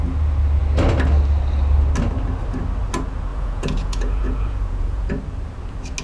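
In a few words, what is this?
circlip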